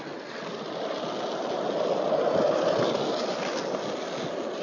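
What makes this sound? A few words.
skateboard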